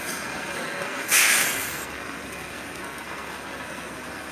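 Armoured military vehicle running as it passes, with a sudden sharp air-brake hiss lasting under a second about a second in.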